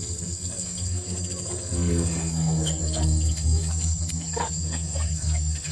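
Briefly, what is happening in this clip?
Steady high-pitched drone of insects in the surrounding forest.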